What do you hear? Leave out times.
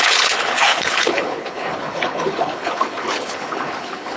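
Handling noise on a fishing boat's deck.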